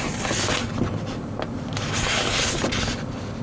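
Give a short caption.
Paper rustling and rubbing as a printed cross stitch chart is handled and moved, with a couple of light taps.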